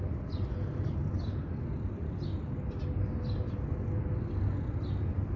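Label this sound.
bird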